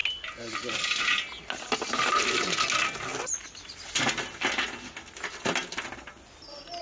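Lumps of charcoal clattering as they are scooped with a metal ladle and tipped onto the steel lid of a pot in a pit oven. A long rattle in the first half gives way to a few separate sharp knocks.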